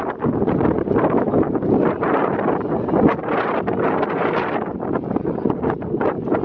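Wind buffeting the microphone, a loud gusting noise that rises and falls, with scattered short clicks and knocks through it.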